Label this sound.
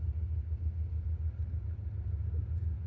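train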